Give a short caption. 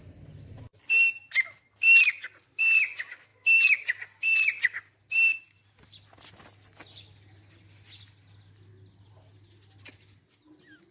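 Grey francolin calling.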